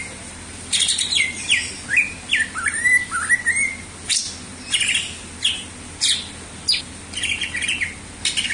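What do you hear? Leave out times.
Caged male leafbird (cucak ijo) singing in full voice: a rapid, varied run of chirps, whistles and falling slurred notes, broken by a few short pauses.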